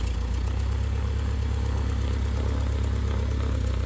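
Piston aircraft engine running steadily on the ground, an even low drone with no change in pitch or level.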